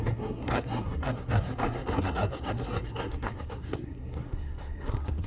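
A knife cutting around the lid of a baked bread-dough pot, the blade rasping and crackling through the crisp crust in short, irregular strokes. The sound cuts off abruptly near the end.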